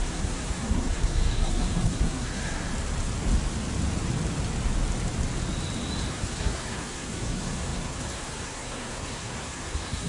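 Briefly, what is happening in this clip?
Steady rain falling.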